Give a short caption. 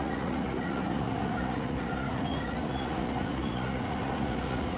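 E217 series commuter train running at speed, heard inside a car fitted with MT73 traction motors: steady wheel-and-rail noise with motor hum.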